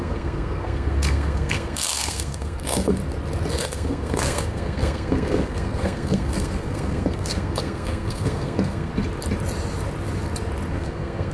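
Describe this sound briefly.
Close-up eating sounds: chewing, crunching and lip smacks as mouthfuls of rice with shredded beef dendeng are eaten by hand, with fingers scraping food across the plate.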